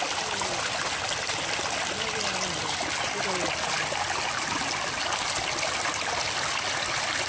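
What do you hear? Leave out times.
Shallow muddy water running steadily through a gap in a mud bund into a bamboo cage fish trap, a continuous stream-like trickling and splashing.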